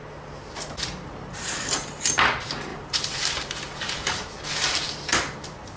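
A steel ruler and paper being handled on a workbench: rustling with two sharp knocks, the louder one about two and a half seconds in and another about a second before the end.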